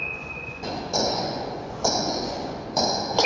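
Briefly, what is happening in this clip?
Table tennis rally.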